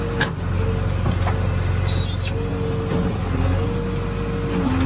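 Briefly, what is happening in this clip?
JCB 3DX backhoe loader's diesel engine running steadily, with a whine that starts and stops at several points.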